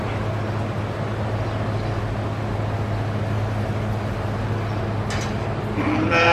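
A sheep bleats once, about a second long, near the end, over a steady low hum.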